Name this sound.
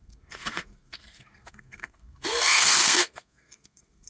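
power drill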